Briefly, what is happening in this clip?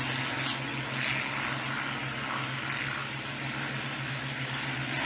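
Spitfires' V12 piston engines at take-off power as the fighters run across the grass and lift off.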